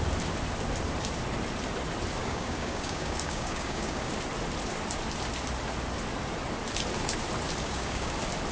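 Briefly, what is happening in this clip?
Steady rain falling.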